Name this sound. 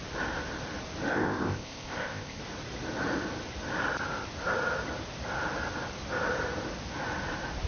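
breathing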